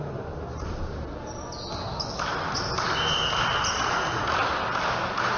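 A volleyball bounced a few times on a wooden sports-hall floor before a serve. From about two seconds in, voices and crowd noise in the hall grow louder.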